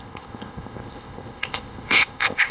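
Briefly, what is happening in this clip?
Young wild bamboo shoots snapped off by hand in a dense bamboo clump, making crisp cracks.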